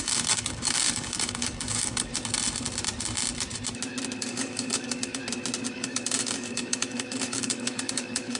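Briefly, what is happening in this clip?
MIG welder arc crackling steadily as it welds a steel exhaust pipe.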